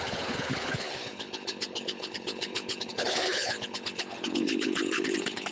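Chainsaw engine running unevenly at a low idle, ticking over at about five beats a second. There are two short, louder bursts of noise: one about two and a half seconds in, and a stronger one near the end.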